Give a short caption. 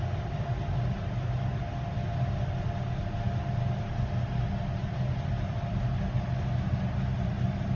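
Steady low background hum and rumble with a faint steady tone above it, unchanging throughout.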